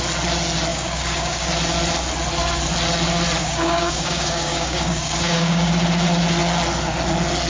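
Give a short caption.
Pressure washer blasting water through a turbo nozzle against a stone wall: a steady, loud hiss of the jet over the hum of the washer's pump motor.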